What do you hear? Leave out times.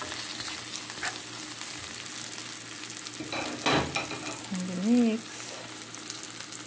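Meat, onion and garlic sizzling in oil in a stainless steel frying pan.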